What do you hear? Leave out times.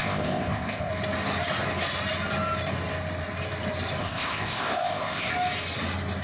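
Hitachi Zaxis hydraulic excavator working: its diesel engine runs steadily with a constant low hum, with short high squeals coming and going from the moving machine.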